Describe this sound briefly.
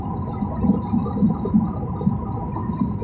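Steady jet engine and airflow noise heard inside an airliner cabin during the descent to landing, a low rush with thin, steady whining tones above it.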